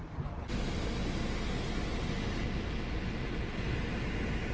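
Steady road and wind noise of a car driving, heard from the car; the sound changes abruptly about half a second in.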